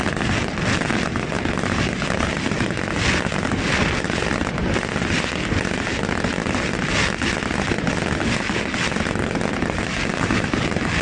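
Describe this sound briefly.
Aerial fireworks display: a dense, unbroken run of shell bursts and crackle, with many bangs overlapping and no pause.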